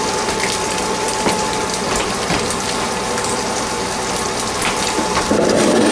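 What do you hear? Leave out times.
An egg frying in butter in a Copper Chef square pan on an induction cooktop.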